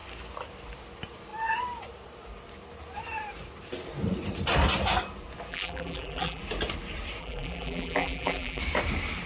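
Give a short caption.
Domestic cat chattering at a pigeon it is watching.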